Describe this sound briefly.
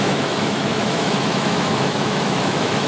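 Light aircraft's engine and propeller droning steadily, heard from inside the cockpit.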